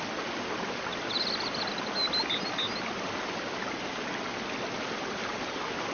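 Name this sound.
stream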